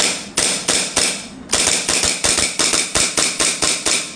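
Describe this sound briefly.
Tokyo Marui Hi-Capa gas blowback airsoft pistol firing, each shot a sharp pop. There are two shots.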